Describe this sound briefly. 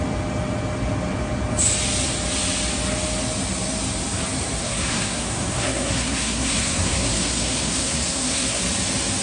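1995 Mori Seiki ZL-35MC CNC lathe running with its chuck spinning, a steady machine hum.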